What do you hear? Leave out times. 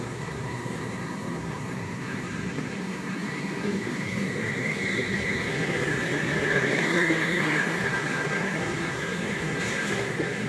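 A motor running steadily with an even, unchanging hum.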